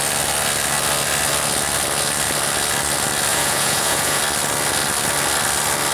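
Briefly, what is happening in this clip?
Milwaukee M18 Fuel brushless impact driver hammering without a break at a steady level as it drives a 10-inch screw into a wooden log.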